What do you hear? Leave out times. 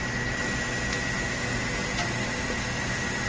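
PIC-controlled three-phase inverter driving an AC induction motor, running steadily.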